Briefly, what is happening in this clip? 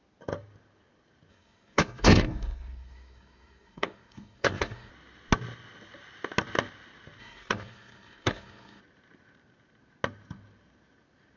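Fireworks display.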